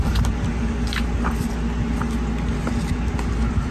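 Paper booklet pages and small card inserts being handled on a table: a few light, scattered rustles and taps, over a steady low hum.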